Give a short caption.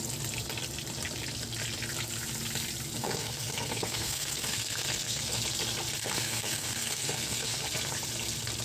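Whole short mackerel (hasa-hasa) deep-frying in a wok of hot oil, giving a steady sizzle.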